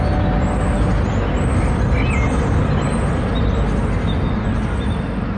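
City street ambience: a steady low traffic rumble with short, high bird chirps repeating over it.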